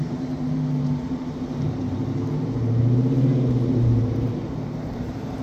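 Motor vehicle engine humming close by, growing louder around the middle and then fading, its pitch dropping and rising slightly as it goes.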